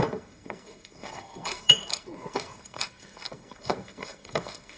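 Tall pepper mill being turned by hand, a run of irregular dry clicks and crackles from the grinding, with one sharp ringing clink about two seconds in.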